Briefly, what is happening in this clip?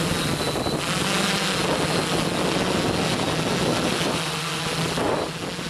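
Quadcopter motors and propellers buzzing steadily in flight, heard close up from the camera on board, with a high whine over the buzz.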